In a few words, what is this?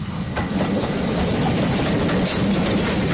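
steam train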